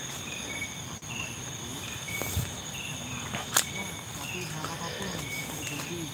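Night-time chorus of crickets trilling steadily, with a short two-note chirp repeating about once a second. A single sharp click comes about three and a half seconds in.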